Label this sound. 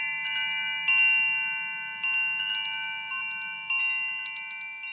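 chimes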